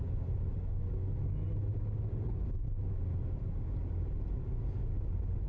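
Steady low drone of engine and road noise inside the cabin of an LPG-fuelled Daewoo Rezzo minivan being driven.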